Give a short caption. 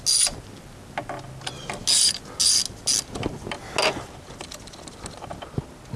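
Socket ratchet clicking in about a dozen short bursts of back-strokes as the bolts of the EGR valve are loosened.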